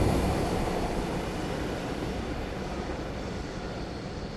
In mittlerer Höhe, auf dem denkmalgeschützten, heute aber stillgelegten und zum Spazierweg umgenutzten Bahnviadukt, kündigt sich der auf nächsthöhere Ebene vorbeifahrende Zug bereits von Ferne an: zuerst ein Grollen, dann ein Sirren, schliesslich sein ganzes Gewicht, das alles andere verdrängt. Obwohl der Ort beinahe menschenleer ist, projiziert sich allerlei Menschliches über die gegenüberliegende, nun funktionslos gewordene Brandschutzwand eines Wohnblocks zu dem erhabenen Ort.
Art and the City: Hans Josephsohn (Grosse Liegende, 1995-2001)
Zürich District, Switzerland